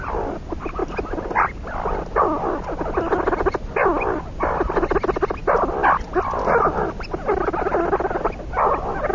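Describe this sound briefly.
See-see partridge calling: a long run of short, squeaky notes in quick succession.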